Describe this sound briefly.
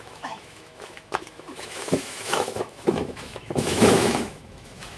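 A large cardboard box being pulled open and handled. There are scattered knocks and short rustling scrapes of cardboard.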